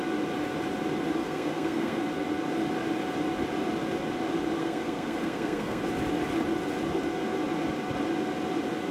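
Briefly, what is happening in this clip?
Electric blower of an inflatable bounce house running steadily, a constant hum with a few thin, steady whining tones above it.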